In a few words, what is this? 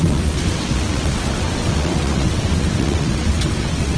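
thunderstorm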